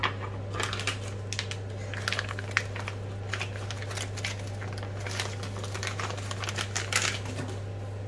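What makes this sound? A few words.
plastic bag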